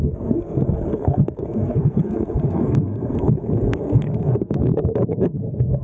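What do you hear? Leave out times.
Muffled rush of moving water and air bubbles picked up by a submerged waterproof camera's microphone, with frequent small pops and crackles.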